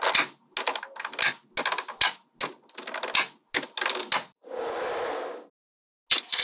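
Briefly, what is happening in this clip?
Magnetic balls clicking sharply as they snap together, in quick irregular clicks.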